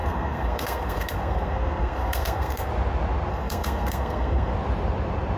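A desk stapler is pressed by hand through leaves and a paper headband, giving sharp stapling clicks in three quick clusters: about half a second in, halfway through, and about three and a half seconds in. A steady low rumble runs underneath.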